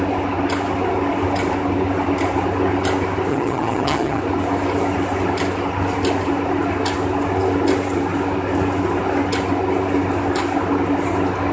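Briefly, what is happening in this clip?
Guinea pigs chewing and rustling through loose hay, with many short clicks over a steady hum.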